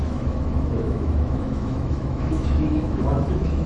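Steady low hum of room tone, with a faint voice-like murmur about three seconds in.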